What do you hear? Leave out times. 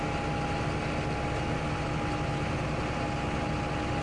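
John Deere 8100 tractor's six-cylinder diesel running steadily, heard from inside the cab while pulling the baler, with a steady whine over the engine.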